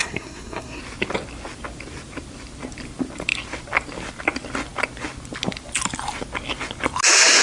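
A man chewing a mouthful of ginataang langka (soft jackfruit stewed in coconut milk), with many small wet mouth clicks and smacks. Near the end a loud rushing noise cuts in and drowns it out.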